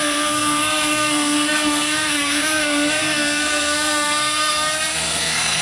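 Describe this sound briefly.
Bosch Colt palm router with a bearing-guided profile bit cutting along the edge of a wooden board on its final, full-depth pass: a steady high whine over the noise of the cut.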